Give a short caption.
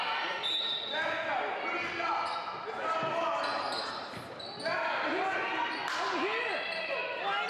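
Spectators' voices calling and chattering in a large, echoing gym over a basketball game in play, with a basketball bouncing on the hardwood court.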